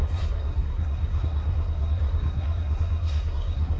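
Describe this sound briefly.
Train rolling away down the line: a steady low rumble.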